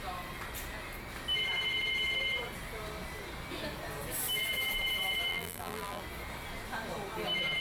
Beitou, Taipei - In the restaurant
In the restaurant, Sony PCM D50 + Soundman OKM II